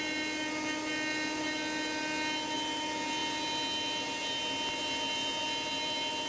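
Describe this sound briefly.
Avid CNC router's HITECO spindle driving a half-inch downcut spiral bit through a wood blank: a steady whine over the rush of the vacuum pump holding the blank down.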